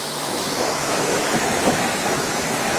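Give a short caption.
High-pressure water jet from a BTALI 4 HP commercial pressure washer spraying onto a car's windscreen and body panels, rinsing off shampoo foam: a steady hissing rush.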